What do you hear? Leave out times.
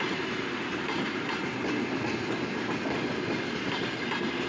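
Passenger coaches of a departing train rolling past, their wheels clicking and clacking over rail joints and points above a steady rumble.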